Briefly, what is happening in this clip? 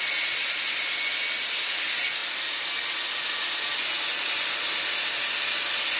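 Small angle grinder running with its disc cutting into metal, a steady high whine over a grinding hiss whose pitch shifts a little as the disc bites. It is cutting new grooves into screw heads that had been stripped.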